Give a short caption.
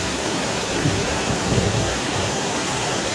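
Steady rush of a fast-flowing river running over rocks.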